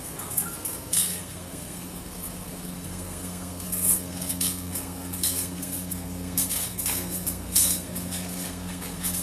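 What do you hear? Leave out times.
Metal ladle clinking and scraping against a steel wok as gravy is scooped out and poured onto plates of noodles, in many sharp, irregular strikes. A steady low hum runs underneath.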